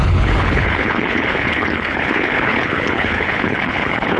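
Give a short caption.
Steady heavy rain hissing and pattering onto flooded, hail-strewn pavement, with many small drop clicks.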